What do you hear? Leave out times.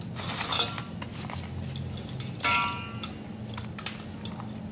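Dry, gritty sand blocks crushed and crumbled by hand in a glass bowl: a run of small crackles and crunches.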